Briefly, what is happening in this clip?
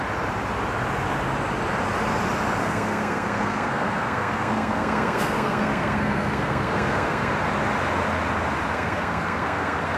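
Steady road-traffic noise, with the hum of passing vehicles coming and going.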